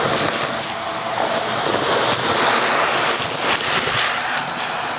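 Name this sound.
vacuum cleaner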